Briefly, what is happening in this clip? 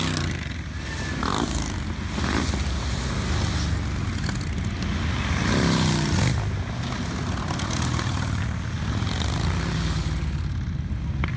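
A steady procession of touring and cruiser motorcycles riding past one after another, engines running in a continuous low rumble. Several times the engine note drops in pitch as a bike goes by.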